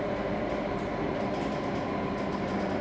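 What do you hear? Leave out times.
Singapore MRT electric train heard from inside the car running through a tunnel: a steady rumble of wheels on rail with motor whine.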